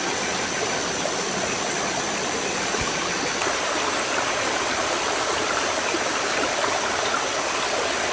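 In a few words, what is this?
stream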